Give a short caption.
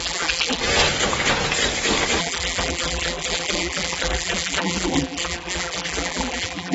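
Bonsai substrate being worked into a pot around a tree's roots.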